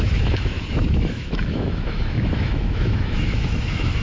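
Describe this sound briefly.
Wind buffeting a GoPro microphone during a fast mountain-bike descent on a dirt trail, over the rumble of the Pyga Hyrax's tyres. Sharp knocks and rattles from the bike come over the bumps.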